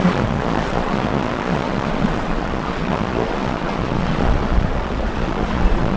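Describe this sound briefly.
Wind blowing over the microphone and water washing along the hull of a small sailboat under way in choppy water.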